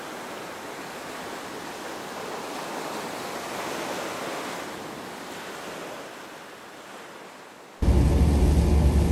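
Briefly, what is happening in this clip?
Surf on a beach, the waves swelling and washing out.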